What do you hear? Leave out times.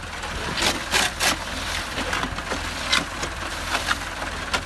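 Pan-type concrete mixer running with a steady low hum, its paddles churning wet concrete with gravel, giving constant rattling and scraping clicks as the batch empties through the chute into a wheelbarrow.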